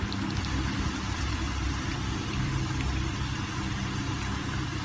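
Steady low mechanical hum with a constant droning tone, like a motor or engine running, and a couple of faint light ticks under a second in.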